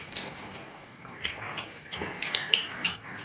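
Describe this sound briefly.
Hands eating biryani off metal plates: fingers mixing rice on the plates and mouth sounds of chewing.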